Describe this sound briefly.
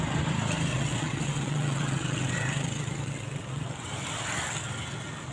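Street traffic.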